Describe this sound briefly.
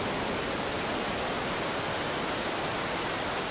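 Engine on an outdoor test rig running.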